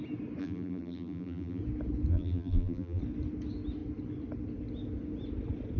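Domestic cat purring steadily close to the microphone, with faint bird chirps behind it. Near the end comes a louder low thump.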